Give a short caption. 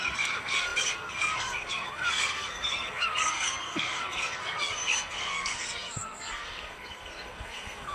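A huge flock of gulls calling all at once, a dense din of overlapping cries from birds massed to feed on a hooligan (eulachon) run.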